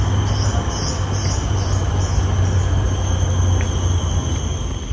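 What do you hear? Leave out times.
Steady, high-pitched chorus of rainforest insects.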